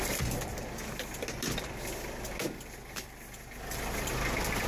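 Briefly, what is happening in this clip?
Toyota Townace's 2-litre diesel engine idling steadily.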